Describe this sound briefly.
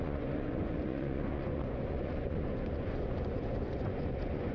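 Steady rush of a moving vehicle: engine noise mixed with wind on the move.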